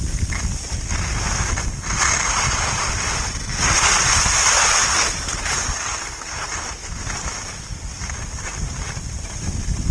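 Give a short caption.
Skis scraping and hissing over groomed snow during turns, with wind rumbling on the microphone.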